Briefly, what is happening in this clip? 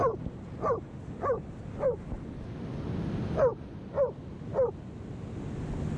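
Dogs barking over and over in quick runs of two or three barks with short pauses, over the steady rush of surf.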